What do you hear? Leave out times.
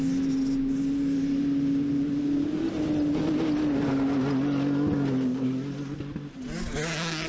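Toyota Tacoma pickup's engine held at high revs at speed on a sandy dirt track, a steady drone.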